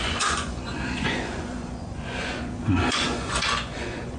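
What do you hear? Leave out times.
A few sharp clicks of wires and Wago lever connectors being handled as wires are pushed into them.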